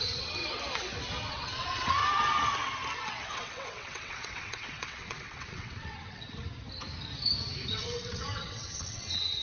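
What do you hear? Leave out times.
A basketball bouncing on a hardwood gym floor during play, with many people's voices calling out in a large hall.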